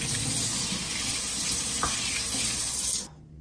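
Kitchen faucet running, its stream of water splashing over tomatoes being rinsed by hand in a stainless steel sink; an even hiss that cuts off suddenly about three seconds in, leaving quiet room tone.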